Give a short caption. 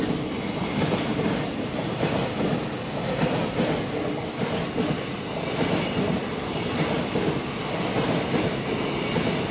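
A long freight train of container wagons passing at speed: a steady, loud rumble of wheels on rail with the rhythmic clickety-clack of the wheels running over the rail joints.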